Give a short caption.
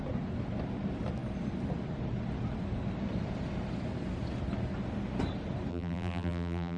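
Steady low rumble of a sailing ship under way at sea.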